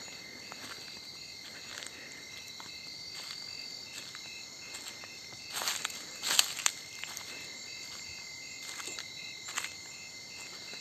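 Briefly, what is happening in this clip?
Night insect chorus: several steady high trills.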